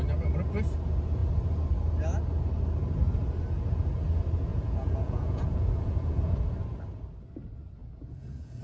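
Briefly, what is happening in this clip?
Inside a moving car on a highway: a steady low drone of engine and tyre noise fills the cabin.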